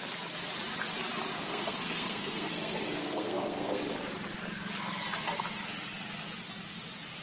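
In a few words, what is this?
outdoor ambience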